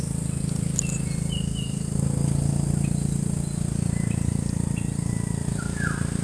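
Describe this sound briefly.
A steady high-pitched insect drone.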